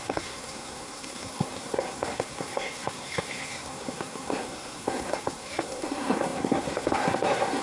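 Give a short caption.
River water lapping and gurgling right at the microphone, with irregular sharp clicks and taps, some in quick clusters.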